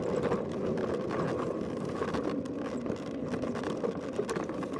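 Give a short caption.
Land Rover's engine running as it drives, heard from inside the cab.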